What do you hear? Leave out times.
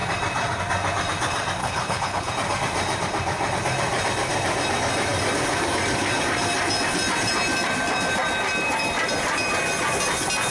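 Durango & Silverton K-36 #481, a narrow-gauge 2-8-2 steam locomotive, approaching and passing close by, growing steadily louder. Steam hisses and the wheels and rods clatter on the rails.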